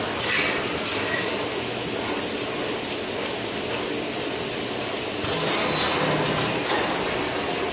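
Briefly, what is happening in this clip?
Automatic paper core tube winding and cutting machine running steadily.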